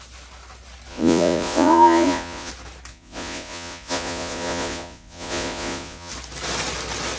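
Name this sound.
tissue paper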